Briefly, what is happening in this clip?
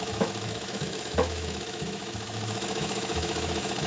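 Sunstar industrial high-speed sewing machine running steadily while its bobbin winder spins a bobbin full of thread.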